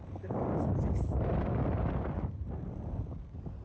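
Wind buffeting the microphone for about two seconds aboard a motor yacht under way, over a steady low engine hum.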